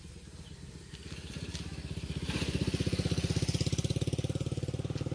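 A small engine running close by, its fast even pulsing growing louder from about two seconds in.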